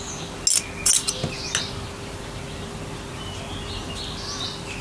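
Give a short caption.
Sharp metallic clicks and snaps from a small screwdriver prying the pressed-steel dust shield off a sealed ball bearing, in several short clusters.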